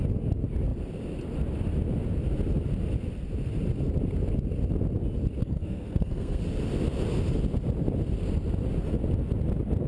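Wind buffeting a helmet-mounted action camera's microphone during a downhill ski run, a continuous low rumble, with a lighter hiss of skis sliding over snow that swells about six and a half seconds in.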